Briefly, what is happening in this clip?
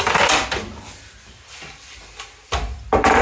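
Plywood sheet being set down and pushed across an aluminium T-slot machine bed, with knocks and thuds of wood on metal.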